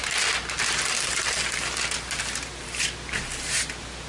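Clear plastic cover film on a diamond painting canvas crinkling and rustling under hands smoothing it flat, in irregular crackles that thin out toward the end.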